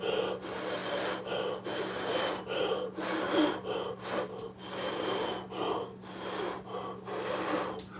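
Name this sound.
blowing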